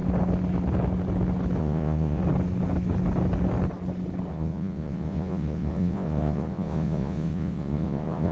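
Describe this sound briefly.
Speedboat engine running at a steady, even pitch while underway.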